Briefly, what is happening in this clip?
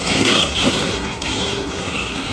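Axial Ryft RC rock crawler's electric drivetrain whirring and grinding as it spins circles on gravelly sand, its tyres scraping the dirt. The sound swells and eases with the throttle.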